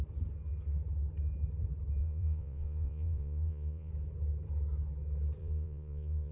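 A steady, fluttering low rumble, the kind of outdoor background of wind on the microphone or distant traffic.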